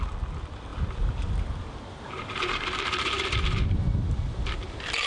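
A shaken cocktail strained from a metal shaker through a spring-coil strainer into a glass: creamy liquid pouring, loudest about two to four seconds in, with ice shifting in the shaker and a short rattle near the end, over a steady low rumble.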